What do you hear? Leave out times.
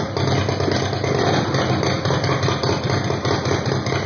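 1987 Harley-Davidson Sportster's Evolution V-twin (an 883 bored to 1200.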